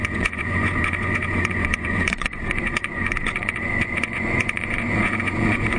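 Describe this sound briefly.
Honda CRF1000L Africa Twin's 998 cc parallel-twin engine running under way on a dirt track, its revs climbing and falling several times as the throttle is opened and closed, and otherwise holding steady.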